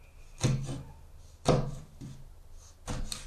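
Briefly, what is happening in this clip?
Chef's knife chopping chili peppers on a wooden cutting board: a string of sharp knocks of the blade on the board.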